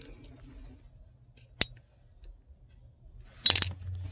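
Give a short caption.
Small plastic and metal clicks and fingertip handling as a CR2032 coin-cell battery is taken out of a BMW key fob's battery holder.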